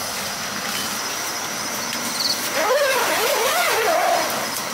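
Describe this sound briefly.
Crickets and other night insects trilling steadily in a high, even tone.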